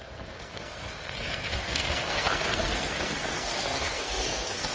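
Two Hectorrail class 251 diesel locomotives coupled together, running light without a train and passing close by, their engines droning and growing louder as they come past about halfway in.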